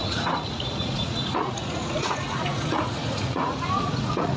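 Busy market ambience: a steady hubbub with irregular sharp knocks about every half second to a second.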